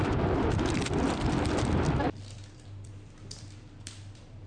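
A heap of rubber bands being scooped up and let fall onto a glass tabletop: a dense crackling patter that cuts off abruptly a little over two seconds in. After that there is only faint room noise with a few soft clicks.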